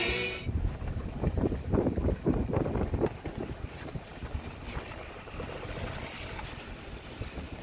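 Wind buffeting the microphone outdoors: an uneven, gusty low rumble, strongest for the first few seconds and then easing.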